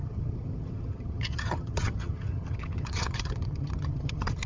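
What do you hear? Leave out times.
Plastic lure packaging being handled.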